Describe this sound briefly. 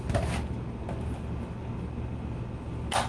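Paper wrapper being crumpled and handled, with scattered sharp clicks and knocks.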